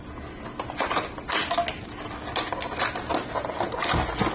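Plastic-wrapped eyeshadow palette packaging being handled and unwrapped: scattered crinkles, light clicks and taps, with a sharper click about one and a half seconds in and another near the end.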